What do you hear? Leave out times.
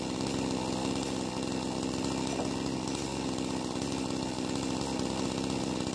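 Chainsaw engine running steadily at one speed, without revving.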